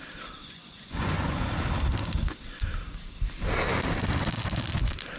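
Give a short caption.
Air blown through a metal fire-blowing pipe onto glowing embers in three long puffs with short pauses between, the embers crackling with a few sharp pops.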